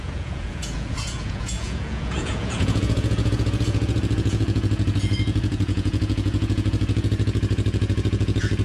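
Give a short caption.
CFMoto NK400 parallel-twin engine running through an aftermarket Akrapovič-branded slip-on muffler.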